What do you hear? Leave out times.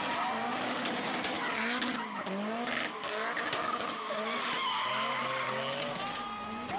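A car doing donuts.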